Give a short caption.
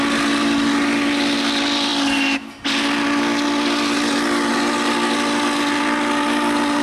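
Norfolk & Western 611 steam locomotive's whistle blowing for a grade crossing in three long blasts of a steady chord, with two brief gaps. After the whistle stops, the locomotive's exhaust beats come in a quickening, louder rhythm as it works past.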